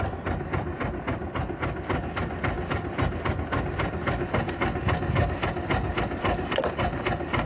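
Small fishing boat's engine idling with an even rapid knock of about five beats a second, the boat holding still while a hooked fish is played alongside. A short higher-pitched sound cuts in about six and a half seconds in.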